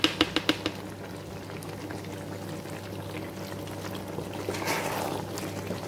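A quick run of about seven light taps as shredded mozzarella is shaken off a plate onto pasta in a pan. From about four seconds in, a spatula stirs the penne in its creamy tomato sauce. A steady low hum runs underneath.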